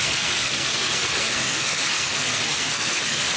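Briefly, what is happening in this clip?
Steady rain falling, an even hiss of the downpour. A few brief low thumps break through.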